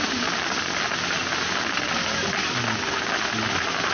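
Steady hiss of water, with faint scattered ticks through it.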